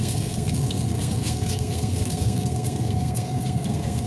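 Repeated short hisses of a finger-pump bottle of butter-flavoured spray misting the duck's skin, over the steady hum of the running pellet grill.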